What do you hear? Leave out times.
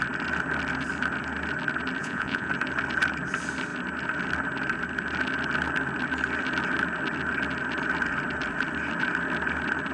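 Steady rolling noise of a dog-pulled rig's wheels on a tarmac path, with a constant high hum running underneath.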